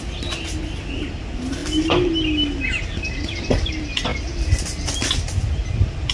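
Doves cooing: a series of about four low, rising-and-falling coos, the loudest about two seconds in. A short flutter of wings comes near the start, with a few sharp clicks scattered through.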